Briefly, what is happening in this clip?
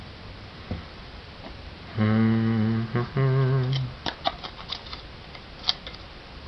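Light clicks, taps and scrapes of a cardboard candy box and a paper matchbook being handled and set against a metal pan, over a steady low hum.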